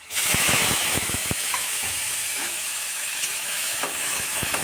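Wet chopped sponge gourd flowers and greens hitting hot mustard oil in a kadhai: a sudden loud sizzle that crackles hard for about the first second, then settles into a steady frying hiss.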